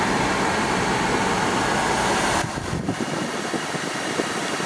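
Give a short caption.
Steady rushing air from the cabin climate-control blower of a 2013 BMW X3 xDrive28i, with the engine idling underneath.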